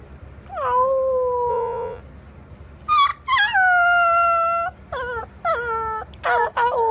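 Golden retriever puppy howling: a string of about six high, thin howls, each dropping in pitch as it starts and then held steady, the longest about a second.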